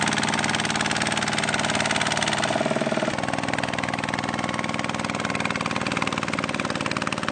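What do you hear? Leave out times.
Single-cylinder diesel engine of a Kubota two-wheel walking tractor running steadily under load as it pulls a loaded trailer through mud.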